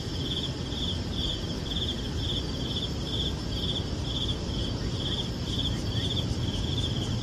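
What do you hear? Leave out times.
Insects calling.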